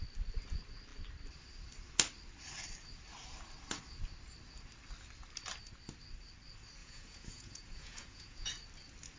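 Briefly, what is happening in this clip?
An insect trilling steadily, high-pitched and faint, with a scattering of sharp clicks and snaps through it.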